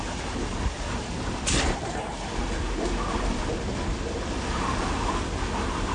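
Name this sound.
concrete pump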